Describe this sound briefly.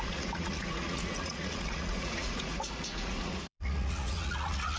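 A large batch of eggs deep-frying in hot oil: a steady sizzle with scattered small pops and crackles over a low steady rumble.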